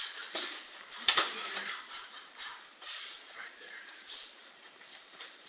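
Two people drilling a hip-toss takedown and strikes on a padded mat: a sharp slap a little over a second in, with smaller knocks around it, then a run of short rustles of clothing and bodies moving on the mat that dies away.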